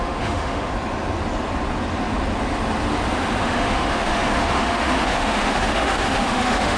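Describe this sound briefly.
ChS2T electric locomotive, a Czechoslovak-built six-axle DC passenger engine, moving slowly on its own without its train: a steady mechanical hum with a faint whine, growing gradually louder.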